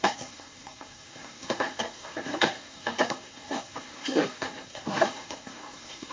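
Labrador gnawing an antler chew: irregular clicks and short scrapes of teeth on antler, coming more thickly from about one and a half seconds in.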